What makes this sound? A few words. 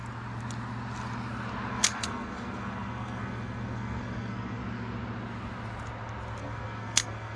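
motor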